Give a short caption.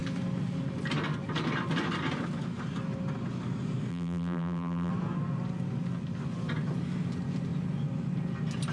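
Excavator's diesel engine running steadily, heard from inside the cab, with the hydraulics working and scattered knocks and scrapes as the bucket and thumb dig a stump and roots out of the soil.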